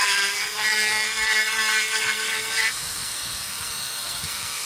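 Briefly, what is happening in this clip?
Handheld rotary tool whining as its bit carves out the window of a white oak saxophone mouthpiece. Its pitch repeatedly sags and recovers as the bit bites into the wood and frees up.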